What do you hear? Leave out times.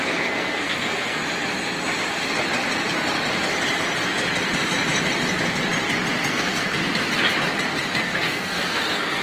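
Demolition machinery working through rubble: a steady mechanical din with metal scraping and high squeals that come and go several times, over passing street traffic.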